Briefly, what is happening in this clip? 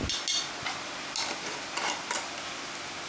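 Kitchenware being handled.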